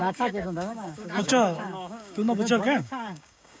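Speech only: people talking back and forth, with a short pause near the end.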